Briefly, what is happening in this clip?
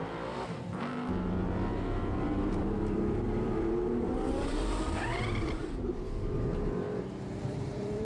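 Drag-strip cars.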